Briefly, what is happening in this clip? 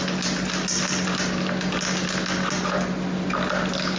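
Irregular small clicks and taps of hard plastic as a border collie noses and paws at a Nina Ottosson Dog Worker puzzle toy, knocking and sliding its pieces. A steady low hum runs underneath.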